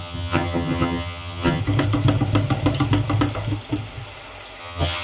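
Pork strips deep-frying in a pot of hot oil: the oil bubbles and crackles with many sharp pops, and the wire frying basket clinks against the pot. A brighter, steadier sizzle comes in about four and a half seconds in.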